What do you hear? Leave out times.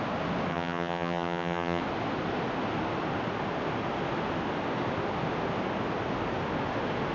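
Steady rush of fast-flowing water from a river cascading through a narrow gorge, loud and unchanging.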